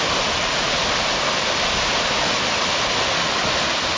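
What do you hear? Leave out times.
Small waterfall pouring into a rocky pool: a steady rush of falling and splashing water.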